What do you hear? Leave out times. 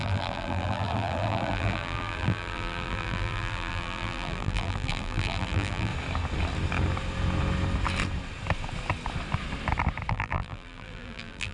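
BMW M235i Racing's turbocharged straight-six running hard at racing speed, heard inside the cockpit.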